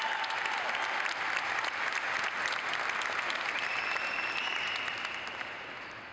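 Audience applauding, dying down over the last second or two.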